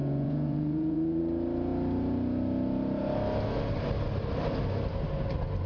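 Porsche 912 rally car's engine heard from inside the cabin, pulling hard with its note rising for about four seconds as the car accelerates. The note then turns rougher and unsteady.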